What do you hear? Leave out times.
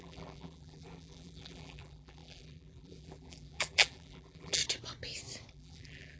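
Two young Cane Corso dogs scuffling on a bed, with a few sharp clicks standing out.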